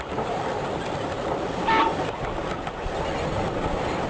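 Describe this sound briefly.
Miniature steam railway train running, its wheels clattering steadily along the track.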